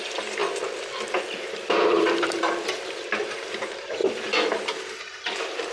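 Sheep and goats jostling and feeding at a trough: steady scuffling, rustling and crunching with scattered clicks. A sudden louder knock about one and a half seconds in, followed by a brief held tone, is the loudest moment.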